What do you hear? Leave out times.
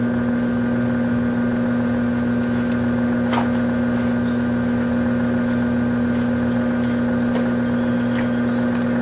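Microwave oven running with a fluorescent black-light tube glowing inside: a steady electrical hum.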